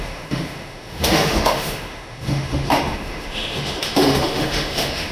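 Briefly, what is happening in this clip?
A cardboard box being handled and pushed across a glass tabletop.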